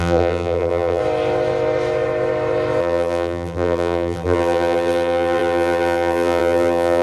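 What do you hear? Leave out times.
Union Pacific GE Evolution-series diesel locomotive sounding its multi-note air horn in long blasts as the train approaches, over a steady low engine rumble.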